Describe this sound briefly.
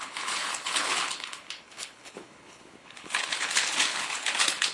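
Clear plastic packaging bag crinkling and rustling while a cat harness and leash are unpacked from it, in two long stretches with a few short crackles between.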